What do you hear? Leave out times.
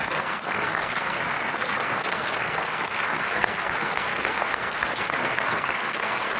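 Audience of a roomful of people applauding: the clapping breaks out all at once and keeps up at an even level without fading.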